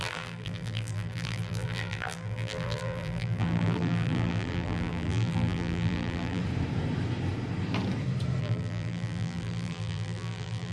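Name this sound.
food packet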